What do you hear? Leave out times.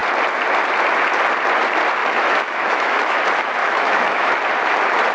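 Sustained applause from a seated audience of a few dozen people, many hands clapping at once, steady and unbroken.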